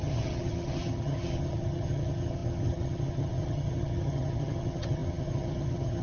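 Steady low rumble of a car idling, heard from inside the cabin, with a faint steady hum over it. A soft hiss comes about half a second in, and a tiny click about five seconds in.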